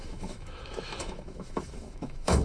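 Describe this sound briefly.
Light clicks and knocks from the seat latches of a Toyota Hiace cab being handled.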